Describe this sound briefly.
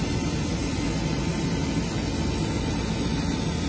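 Steady whir and hiss of a fiber laser marking machine running as it frosts a glass mirror, an even noise with a faint hum and no breaks.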